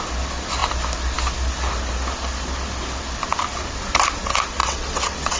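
Small clicks of an Mlife M120S box mod's buttons being pressed: a couple just after the start and a louder cluster of three or four about four seconds in.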